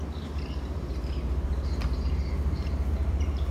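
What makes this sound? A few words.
cat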